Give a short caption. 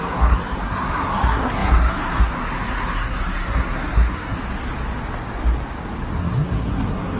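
Wind buffeting the microphone of a bicycle-mounted action camera while riding, in irregular low rumbling gusts, with cars passing on the road alongside and swelling and fading several times.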